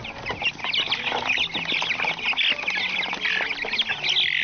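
A flock of young broiler chickens peeping and cheeping together, with many short, high calls overlapping all the time.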